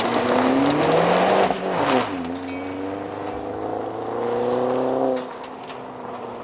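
A 2014 Chevrolet Sonic's 1.4-litre turbocharged four-cylinder accelerates hard away on a dirt road, its tyres spraying gravel. The revs climb, drop sharply about one and a half seconds in, then climb again. The engine sound fades as the car pulls away into the distance near the end.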